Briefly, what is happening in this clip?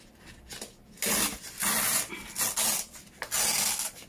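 Paper being torn against the scalloped edge of a metal tear ruler.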